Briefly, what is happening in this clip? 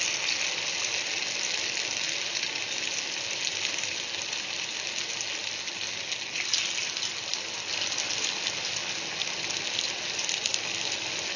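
Potato samosa rolls deep-frying in hot oil in a pan.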